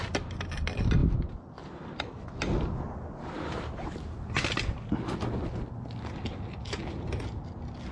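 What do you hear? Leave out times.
Irregular clicks, clanks and scrapes of scrap metal being handled and cut: a brass hose bib on copper pipe worked with long-handled cutters.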